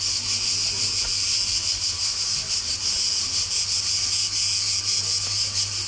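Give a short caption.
Cicadas buzzing in a steady, dense high chorus with a fast pulse.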